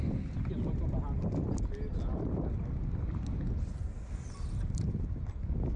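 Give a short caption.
Wind buffeting the microphone: a steady, uneven low rumble, with a few faint ticks.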